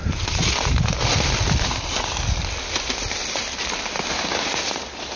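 Footsteps and rustling through forest undergrowth, with scattered sharp crackles of twigs and litter and a low rumble in the first two seconds.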